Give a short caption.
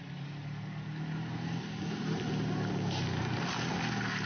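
Subaru Impreza rally car's flat-four engine revving hard as it accelerates through the gears, its pitch climbing and dropping back at each gear change, with tyres skidding on the loose surface.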